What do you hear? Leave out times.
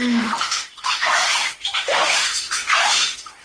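Hands splashing and sweeping water in a shallow bathtub, a run of irregular splashes with short gaps.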